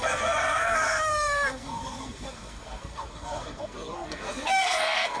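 A caged rooster crows once, a long call of under two seconds that drops in pitch at the end. A shorter, louder call comes near the end, over low market chatter.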